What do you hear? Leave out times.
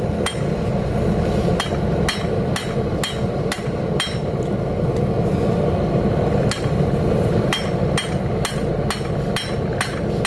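A hand hammer strikes a red-hot railroad spike held on a steel anvil.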